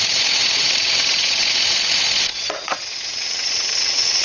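VEX motors driving a geared VEX gearbox at speed under a durability stress test, giving a steady high whine with gear hiss. About two and a half seconds in it falters briefly with a couple of knocks, then the whine climbs higher in pitch as it speeds up.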